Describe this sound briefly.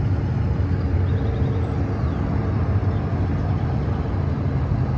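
Steady low engine rumble with a faint hum in it.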